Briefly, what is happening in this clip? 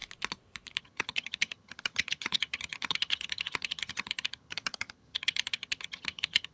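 Continuous fast typing on a polycarbonate-case ai03 Polaris 60% gasket-mount mechanical keyboard fitted with lubed ThicThock Marshmallow switches, a half-brass plate, lubed JWK stabilizers and GMK keycaps: dense keystroke clacks, broken by a few brief pauses.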